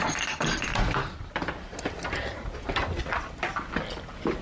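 Irregular knocks and clicks of movement indoors, like a door being handled and footsteps: a cluster of loud ones in the first second or so, then scattered quieter ones.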